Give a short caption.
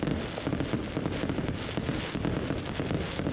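Fireworks.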